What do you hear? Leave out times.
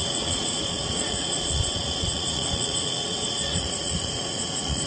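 Steady late-summer chorus of crickets and other insects: several high-pitched trills at different pitches, layered and unbroken.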